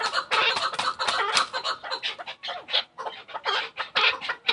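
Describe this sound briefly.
Chukar partridge calling.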